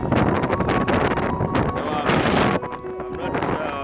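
Wind buffeting the microphone, with indistinct voices of people in the background.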